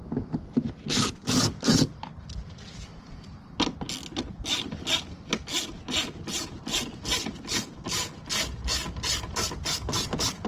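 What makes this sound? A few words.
ratchet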